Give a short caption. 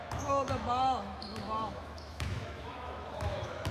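Basketball game on a hardwood gym floor: a ball being dribbled and bouncing in repeated short knocks, sneakers squeaking now and then, and players' voices calling out, all echoing in a large gym.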